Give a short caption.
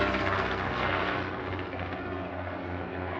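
de Havilland DH.88 Comet's twin Gipsy Six piston engines and propellers droning as the racer flies past.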